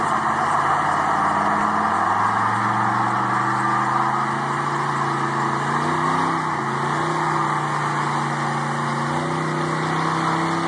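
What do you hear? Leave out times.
1972 Chevrolet pickup's 454 big-block V8 held at high revs in a burnout, the tyres spinning on tar with a dense rushing hiss.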